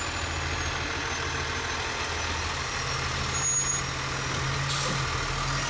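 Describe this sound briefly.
Diesel engine of heavy hay-loading machinery running and working.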